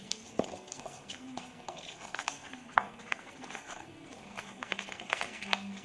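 A sheet of colored paper being handled and creased into origami folds: faint crinkling and rustling with scattered small clicks, one sharper click about two and a half seconds in and denser crinkling near the end.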